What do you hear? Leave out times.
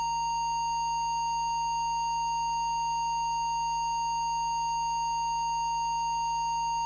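Steady single test tone from an audio oscillator, used to set the CB transmitter's FM deviation.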